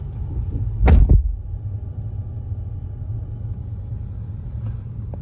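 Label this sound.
car door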